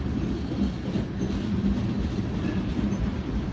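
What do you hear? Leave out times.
Freight train of boxcars and refrigerated cars rolling past, a steady low rumble of steel wheels on rail.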